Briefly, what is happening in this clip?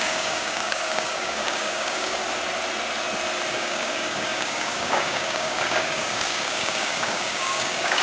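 Caterpillar 312B hydraulic excavator's diesel engine running steadily, with a few sharp knocks of demolition debris.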